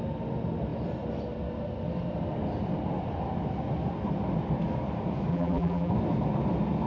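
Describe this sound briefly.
SMRT C151 metro train, built by Kawasaki Heavy Industries, heard from inside the carriage as it pulls out of a station. The running noise of wheels on rail and traction motors grows louder as the train picks up speed.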